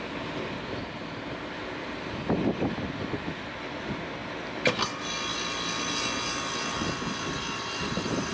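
Rooftop HVAC unit with a steady rushing run noise and a dull knock about two seconds in. A little over halfway through, a click is heard and the unit comes on again with a steady whine. The technician takes this stop-and-start to be short cycling.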